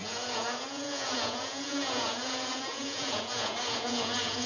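Moulinex electric blender switched on and running at full speed, grinding fresh coriander, ginger, onion and green chillies with a little water into a wet green masala paste. It starts abruptly, and its motor pitch wavers as the load churns, steadying near the end.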